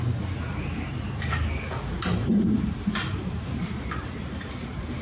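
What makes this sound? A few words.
spoon and bowl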